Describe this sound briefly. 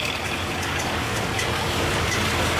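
1954 Cockshutt Model 40 tractor engine idling steadily.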